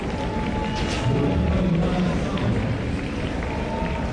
berlin, john-foster-dulles-allee: haus der kulturen der welt, garten - the city, the country & me: garden of house of the cultures of the world
in the garden during a concert of giant sand at wassermusik festival
the city, the country & me: august 5, 2011
Berlin, Germany, 5 August 2011, ~21:00